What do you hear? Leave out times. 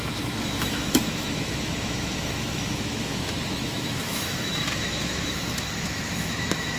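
Steady airliner cabin noise from inside the plane while it moves on the ground: the jet engines' low rumble and the hiss of the cabin air.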